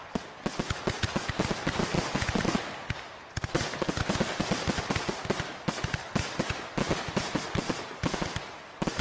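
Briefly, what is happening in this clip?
A rapid, unbroken barrage of fireworks bangs and crackle from shells launching and bursting.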